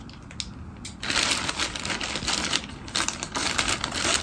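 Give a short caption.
Plastic mailer bag crinkling as it is handled and cut open with scissors.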